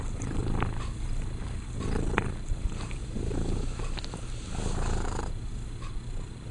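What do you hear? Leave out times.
Calico cat purring steadily close to the microphone.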